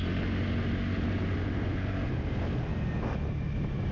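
TVS Ntorq 125 scooter's single-cylinder engine running steadily under way as the scooter picks up speed, with wind and road noise on the microphone.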